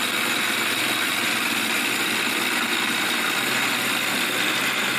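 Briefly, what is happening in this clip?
Small plastic toy twin-cylinder V steam engine running fast, with a rapid, even mechanical clatter from its cylinders and crank.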